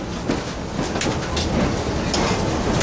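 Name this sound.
streetcar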